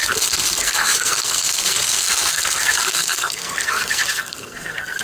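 Birds chirping, with a crackling plastic-bag rustle for the first few seconds. A thin, steady high tone comes in near the end.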